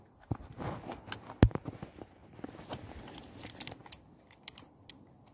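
A string of sharp metallic clicks and small rattles from a Gasser Montenegrin revolver being handled at its cylinder, the loudest click about one and a half seconds in, with rustling of dry pine needles and leaves.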